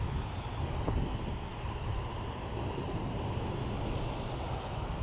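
Wind buffeting the microphone: a steady, fluttering low rumble with no distinct events.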